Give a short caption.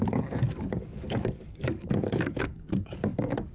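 Freshly caught javelin grunter flapping and slapping against the plastic hull of a kayak: a run of irregular sharp thumps and knocks, mixed with the clatter of handling the fish with a grip.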